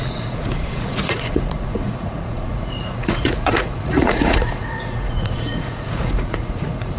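A few sharp clicks and knocks, one alone and then a quick cluster about halfway through, over a steady low hum and a thin high steady tone.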